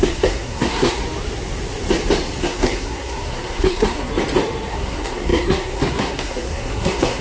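Ex-Tokyo Metro 5000-series commuter electric train rolling slowly past, its wheels clicking over the rail joints in quick pairs about once a second over a steady rumble.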